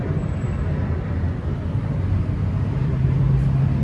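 Steady low rumble of road traffic, with a low hum coming in about three seconds in.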